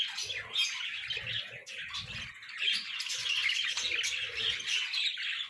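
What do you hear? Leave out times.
A flock of budgerigars chattering and chirping nonstop, a dense high warbling of many birds at once.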